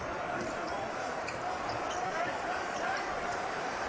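Basketball being dribbled on the hardwood court, a few low bounces, under the steady noise of the arena crowd.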